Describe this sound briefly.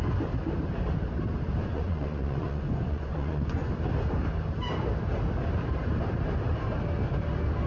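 Steady ride noise inside a moving diesel railcar: a low rumble of the engine and wheels on the rails, with scattered faint clicks from the track.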